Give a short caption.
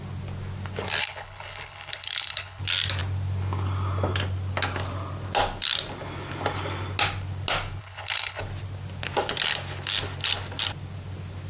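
Hand socket ratchet clicking in runs, with sharp clinks of metal tools and parts in between: bolts being undone to pull the intake manifold off a Subaru WRX engine.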